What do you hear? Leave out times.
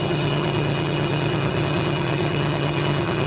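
Large marine diesel engine running steadily, with an even, loud machine hum.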